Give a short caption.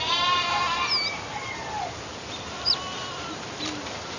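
Bleating livestock.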